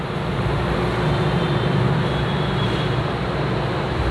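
Steady low background rumble, with faint squeaks of a marker writing on a whiteboard in the middle.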